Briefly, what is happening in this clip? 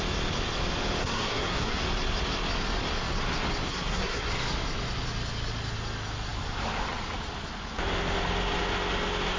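Honda PCX scooter's single-cylinder engine running while riding in road traffic, with steady road and wind noise.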